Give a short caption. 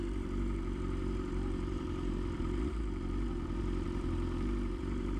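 BMW S1000RR inline-four engine running at low revs while the bike rolls slowly, its pitch rising and falling gently with small throttle changes.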